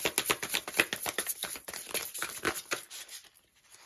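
A tarot deck being shuffled by hand: a rapid run of small card clicks and slaps that thins out and stops about three seconds in.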